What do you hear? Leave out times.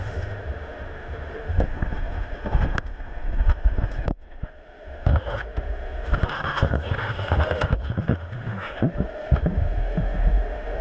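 Underwater sound of a swimming pool picked up through an action camera's waterproof housing: a steady hum over a low, uneven rumble of water moving against the housing.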